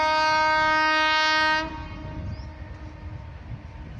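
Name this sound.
train horn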